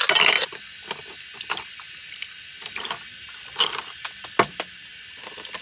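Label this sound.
ice cubes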